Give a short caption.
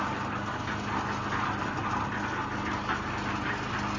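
Small engine of a portable concrete mixer running steadily.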